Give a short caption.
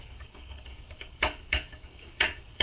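Small metal strap-end hardware being fitted onto a fabric strap by hand: scattered light clicks and taps.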